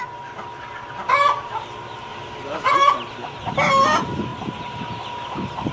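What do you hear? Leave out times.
Hens clucking and cackling in loud repeated short calls.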